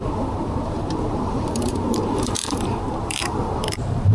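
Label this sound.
clicks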